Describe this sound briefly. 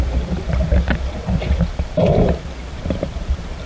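Muffled underwater rumble and gurgling heard through a camera housing during a cenote scuba dive.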